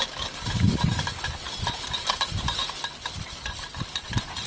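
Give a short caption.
Draft-horse team pulling a fore-cart and a drag harrow across a field: continuous metallic clinking and jingling of chains and harness as the rig moves.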